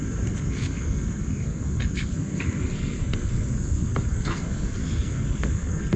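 Outdoor background on open water: a steady low rumble with scattered light clicks and ticks, and one short chirp about one and a half seconds in.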